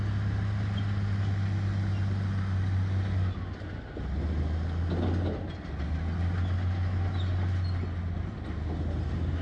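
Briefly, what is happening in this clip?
Heavy diesel engine of earthmoving machinery working under load. The low drone drops and picks up again a few times, with scattered sharp clanks of rock and steel.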